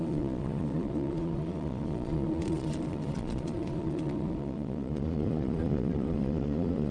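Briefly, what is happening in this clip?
Jet airliner cabin noise while taxiing: engines running steadily under a droning hum.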